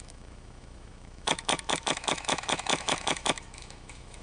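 Airsoft rifle firing a rapid string of about a dozen shots, roughly six a second, for about two seconds.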